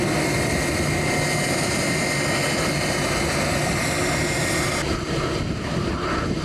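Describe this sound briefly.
Airbus A320 jet engines at low thrust as the airliner rolls and taxis.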